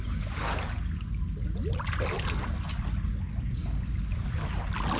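Water sloshing and trickling as people in the water struggle to pull a catfish out of an underwater hole by hand, with a few small splashes, the biggest near the end, over a steady low rumble.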